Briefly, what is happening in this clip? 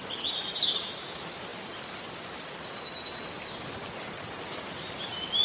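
Steady rain with many birds chirping and trilling over it in scattered bursts.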